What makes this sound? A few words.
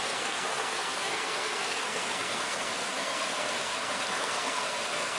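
waterfall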